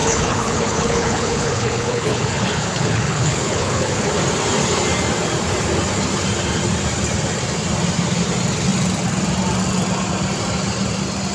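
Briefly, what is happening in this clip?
Road traffic.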